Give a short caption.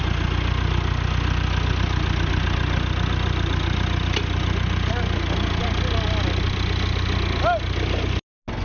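Massey Ferguson 283 tractor's diesel engine running steadily while pulling a cone planter.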